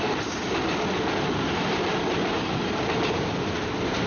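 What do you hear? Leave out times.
Keisei electric commuter train passing close by on a curve.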